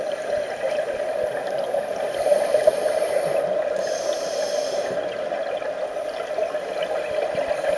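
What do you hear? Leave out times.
Scuba diver breathing through a regulator underwater.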